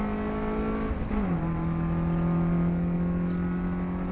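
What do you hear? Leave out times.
BMW race car's engine heard from inside the cabin, running hard under load at racing speed over steady road and wind noise.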